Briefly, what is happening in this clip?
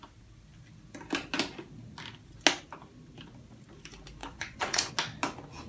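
Irregular clicks and knocks of hand tools on metal and plastic as a washer dryer's stubborn water inlet solenoid valve is worked loose.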